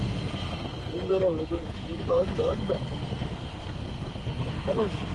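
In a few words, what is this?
car engine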